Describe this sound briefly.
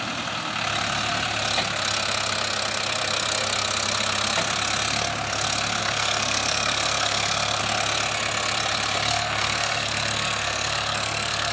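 Swaraj 843 XM tractor's three-cylinder diesel engine running steadily while the tractor, hitched to a loaded trailer, is stuck in mud.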